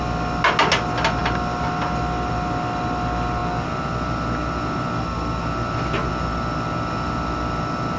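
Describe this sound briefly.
Steady hum of a biosafety cabinet's blower.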